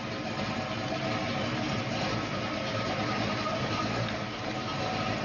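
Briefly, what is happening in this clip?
1968 Dodge Dart GTS's V8 running at low speed as the car creeps along.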